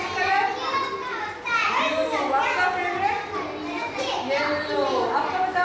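Several young children's voices talking and calling out over one another in a classroom.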